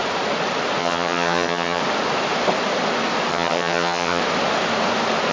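Mountain river rushing over rocks through rapids, a steady roar of white water.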